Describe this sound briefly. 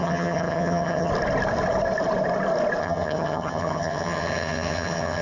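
Underwater sound on a scuba dive: a steady muffled rumble and hum with gurgling water.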